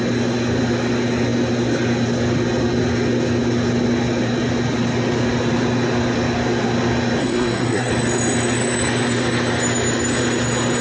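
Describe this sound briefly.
Steady low hum of running machinery, an unchanging drone with a fainter tone above it.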